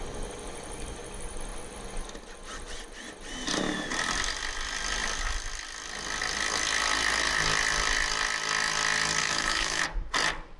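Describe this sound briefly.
Cordless drill driving a screw into a corrugated steel roof panel.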